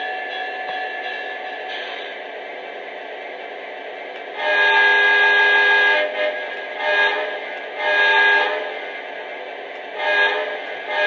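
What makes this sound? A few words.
model train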